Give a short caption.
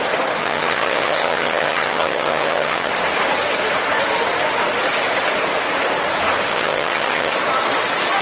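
Steady rushing, splashing water noise from swimmers in a pool during a freestyle race.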